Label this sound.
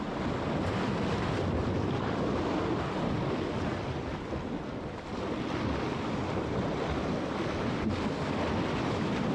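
ocean waves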